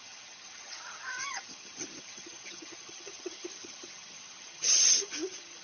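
A cat mews once, a short high call that rises and drops, about a second in. Soft clicking follows for a couple of seconds, then a short loud hiss near the end.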